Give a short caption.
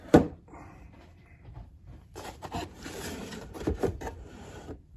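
Cardboard packaging being handled and slid apart.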